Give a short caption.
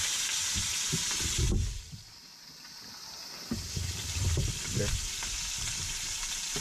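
Brook trout frying in grease in a pan, with a steady sizzle and occasional knocks of handling.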